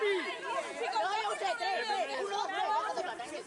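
A group of young people talking and calling out over one another, several voices overlapping at once.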